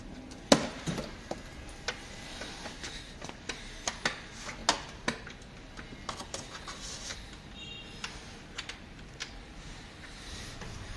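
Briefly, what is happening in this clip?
Scattered metallic clicks and clinks of a 10 mm open-end wrench and bolts against a scooter's front mudguard as the mudguard is fastened on.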